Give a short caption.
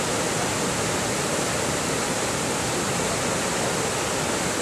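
Storm floodwater rushing across a footbridge and churning against its metal railings: a steady, unbroken rush of water.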